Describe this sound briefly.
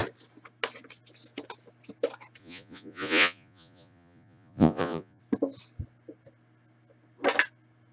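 Hands handling a cardboard trading-card box and the pack inside it: irregular scrapes, rustles and sharp taps.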